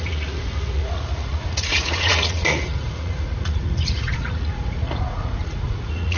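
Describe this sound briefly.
Water poured in a few separate pours from a tumbler into a metal cooking pot of simmering vegetables, splashing and dripping. This is the cooking water for the rice being added. A steady low hum runs underneath.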